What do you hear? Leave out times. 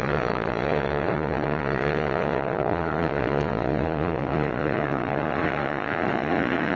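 Steady rotor and turbine noise of South African Air Force Denel Rooivalk and Atlas Oryx helicopters flying in formation, with a constant low hum under the rushing sound.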